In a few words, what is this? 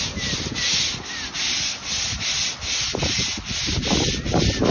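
deck brush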